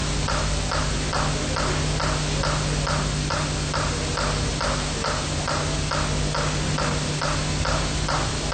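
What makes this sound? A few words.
metronome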